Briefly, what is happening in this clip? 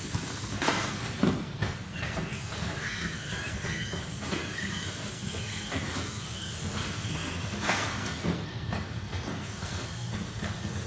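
Pneumatic automatic bag-filling machine running: a steady hiss of compressed air.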